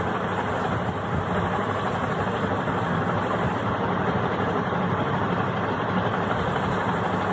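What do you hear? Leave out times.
Steady machine-like drone, unbroken and even throughout, with no distinct knocks or clicks.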